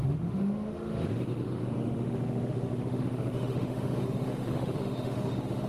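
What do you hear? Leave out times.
Turbocharged 4.8 L LS V8 in a Fox-body Mustang drag car idling with a steady, loud lope.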